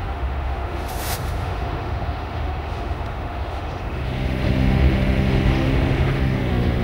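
A passing vehicle humming steadily, coming in about three and a half seconds in over a constant low rumble.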